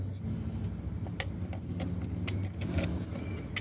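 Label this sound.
spray can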